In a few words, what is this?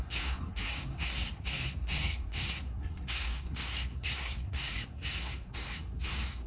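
spray can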